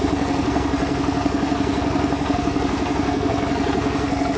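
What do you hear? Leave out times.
Sawmill band saw running steadily as a timber beam is fed through it: a continuous machine drone with a steady hum.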